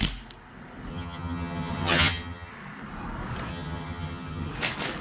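Cordless impact gun with an extension, run in two short bursts about two seconds apart and a weaker one near the end, snugging down the oil pump bolts on a Honda D16 engine block.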